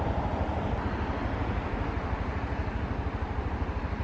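Steady road and traffic noise with a low rumbling underneath, with a short click about a second in.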